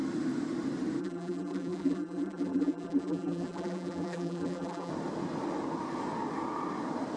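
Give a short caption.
A Porto Metro light-rail vehicle running at speed through a tunnel, heard from the front cab. Its wheels and running gear make a steady, loud rumble, with a fainter higher whine that comes and goes.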